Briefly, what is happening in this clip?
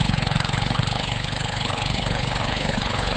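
Sears Suburban garden tractor engine running steadily while the tractor pushes snow with its front blade.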